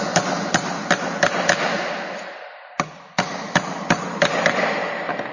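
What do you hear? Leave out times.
Hammer driving small nails into the edge of a plywood box.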